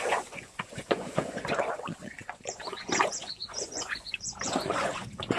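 Creek water sloshing and splashing in irregular bursts as someone wades through the shallow stream.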